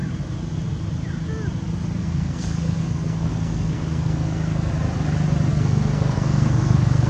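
A motor vehicle's engine running steadily, growing gradually louder as it nears.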